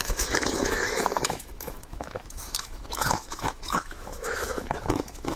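Thin ice being bitten and chewed close to a microphone: a run of sharp cracks and crunches coming in uneven clusters.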